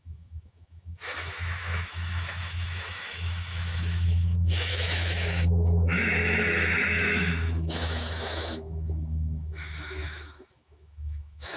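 A man breathing hard and labored close to the microphone: a series of loud, rasping breaths, each about a second or more long with brief pauses between, the sound of someone struggling for breath.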